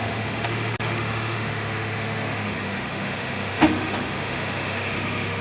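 Engine of an all-terrain oil-spill vacuum unit running steadily, its low hum easing slightly about two and a half seconds in. A single short knock comes near four seconds in.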